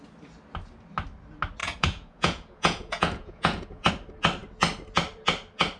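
A hammer taps a car drive shaft home into the gearbox in a steady run of sharp knocks. The knocks start sparse and settle to about two and a half a second.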